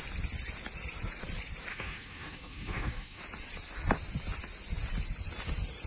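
Insects buzzing in one steady, high-pitched drone.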